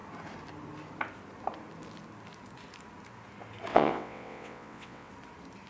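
Hands working a floured ball of dough on a wooden board, with a couple of small clicks. About four seconds in, a bowl knocks against the wooden tabletop, the loudest sound.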